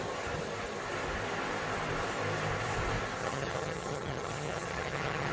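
Whiteboard duster rubbing across a whiteboard in quick repeated strokes, stopping shortly before the end, over a steady background hiss and low hum.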